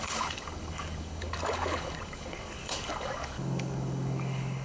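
Shallow creek water sloshing and splashing as someone wades through it, with two sharp clicks about two and a half seconds apart. A low steady hum starts about three and a half seconds in.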